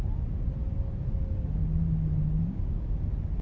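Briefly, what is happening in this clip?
Whale calls over a steady deep rumble of water.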